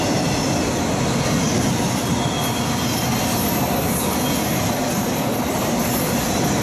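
Autorack freight cars rolling past at a steady speed: a constant rumble and rattle of steel wheels on rail.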